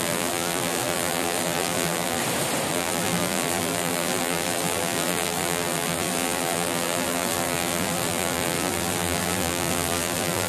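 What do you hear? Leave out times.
Heavy tropical rain pouring steadily onto trees and corrugated metal roofs, an even hiss.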